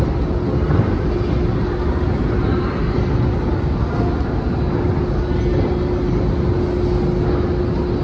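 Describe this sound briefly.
Metro station escalator running.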